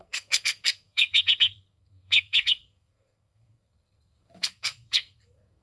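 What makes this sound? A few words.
bulbul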